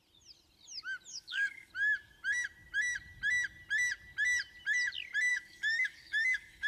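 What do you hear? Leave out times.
Juvenile martial eagle calling.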